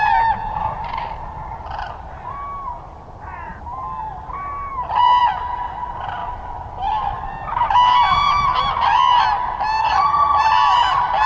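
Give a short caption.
A flock of common cranes calling: many loud, ringing trumpeting calls overlapping one another.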